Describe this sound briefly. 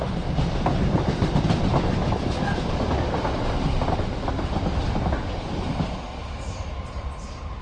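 Freight train of container flat wagons, many of them empty, passing through at speed, the wheels clattering over the track.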